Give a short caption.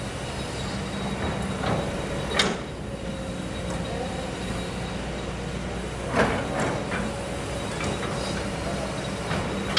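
Kobelco SK200 hydraulic excavator digging: its diesel engine and hydraulics running steadily under load, with about five sharp metallic clanks and knocks from the bucket and boom as it works the soil.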